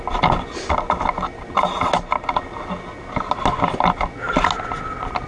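Irregular light clicks, taps and rustles of handling noise, with no steady machine sound standing out.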